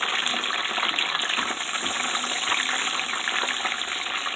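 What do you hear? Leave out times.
Battered crab legs hitting hot oil in a deep pot and deep-frying.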